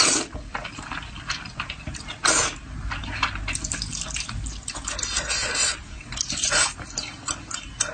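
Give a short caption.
Close-miked wet eating sounds of thick saucy noodles: a steady run of short smacking clicks from chewing, broken by several longer slurps.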